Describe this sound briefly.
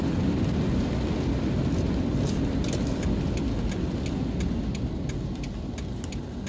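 Inside a car's cabin in rain: steady low road and engine rumble with tyres hissing on wet asphalt, and scattered light taps of raindrops on the windscreen.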